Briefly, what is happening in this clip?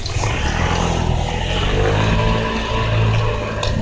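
A motor vehicle running close by on the street.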